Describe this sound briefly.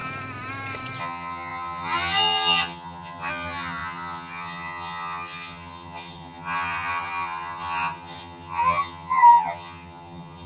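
A toddler's high-pitched vocalizing: a string of drawn-out, wavering calls and squeals.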